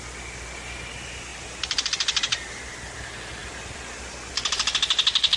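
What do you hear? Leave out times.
Tiger shrike's harsh scolding rattle: three bursts of rapid clicking chatter, the last the longest, an alarm call mobbing a Eurasian eagle-owl.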